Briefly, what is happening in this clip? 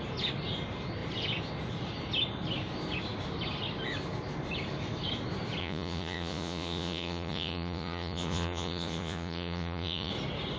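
A flock of budgerigars chattering, with many short high chirps and warbles overlapping without a break, over a steady low background noise.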